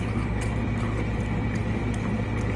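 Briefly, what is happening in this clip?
A person chewing a mouthful of burger.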